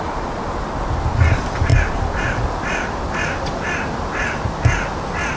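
A crow cawing in a steady series of about nine caws, roughly two a second, starting about one and a half seconds in. Two short knocks fall among the caws, one about two seconds in and one near the end.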